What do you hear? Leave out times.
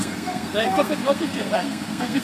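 Motorcycle engine idling with a steady low hum, under voices talking.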